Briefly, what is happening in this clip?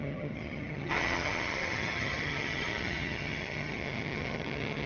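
Train and machinery sounds inside a railway-themed dark ride: rumbling and clattering mechanism noise.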